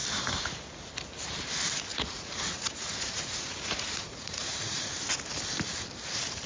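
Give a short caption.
Rustling and small snaps of mushrooms being plucked from moss by hand, with scattered steps on the soft forest floor.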